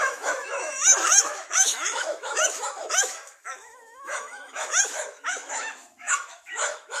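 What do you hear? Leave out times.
Several dogs barking and yipping in quick succession, with some whining, almost without pause.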